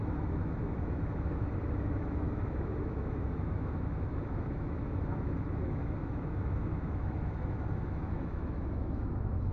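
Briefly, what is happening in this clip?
A river ferry's engine drones steadily on a vehicle crossing, with people's voices in the background.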